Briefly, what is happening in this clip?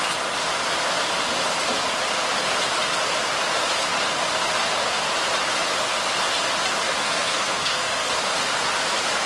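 Wood chips pouring steadily from an overhead chute into a chip truck's trailer, an even rain-like hiss.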